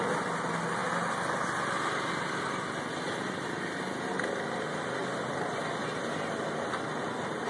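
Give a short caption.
Small petrol engines of go-karts running steadily as the karts drive around the track.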